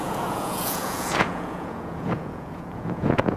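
A leg cast being taken off: a rasping, tearing noise for about a second and a half that then fades, followed by a few light clicks and knocks.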